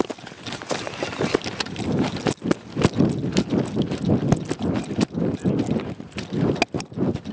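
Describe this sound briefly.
Footsteps of someone running on grass with a hand-held camera, its microphone picking up a rapid, irregular run of thuds, knocks and handling bumps.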